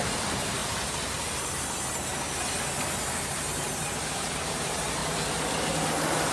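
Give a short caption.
Band saw mill running and cutting through a log as it is fed past the vertical blade.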